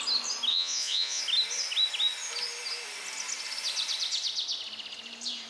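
A songbird singing: a run of quick downward-sweeping chirps, then a fast trill about four seconds in, and one more falling note.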